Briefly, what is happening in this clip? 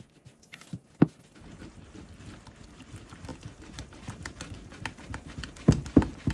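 Spatula stirring and folding a thick sour cream and starch batter in a bowl: soft wet scraping and squelching, with a few sharp knocks of the spatula against the bowl's side.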